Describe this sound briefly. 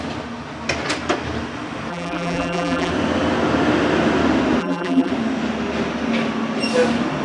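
Rear-load garbage truck hopper working.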